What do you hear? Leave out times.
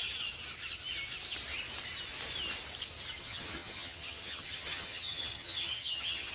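Tropical rainforest ambience: a steady high insect drone under frequent bird chirps and calls, with two brief runs of lower repeated notes.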